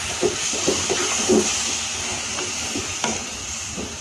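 A ladle stirring and scraping a thick, sizzling mix of moong dal flour, sugar and ghee in a kadai, with a steady frying hiss under short scraping strokes. The sugar is melting into the ghee-roasted dal as the halwa cooks.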